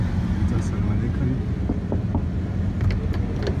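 Steady low mechanical hum of a running motor, with a few sharp metallic clicks about halfway through and again near the end as a trailer door's latch is worked and the door opened.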